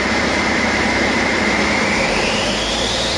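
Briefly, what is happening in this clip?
2012 Cummins ISX15 inline-six diesel engine running on a test stand, with a steady high turbocharger whine.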